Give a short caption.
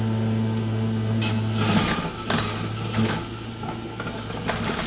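Breville centrifugal juicer running with a steady motor hum while celery stalks are pushed down the feed chute.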